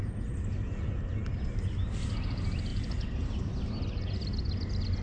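Birds chirping over a low steady rumble, with a quick trill of repeated high notes near the middle.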